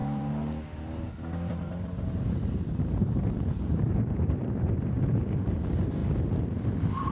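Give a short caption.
Classic car engines.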